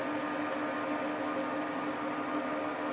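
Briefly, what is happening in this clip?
Single-screw oil press running steadily while pressing soybeans: a constant hum over an even mechanical whir.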